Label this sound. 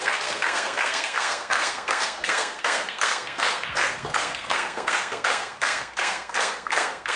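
applause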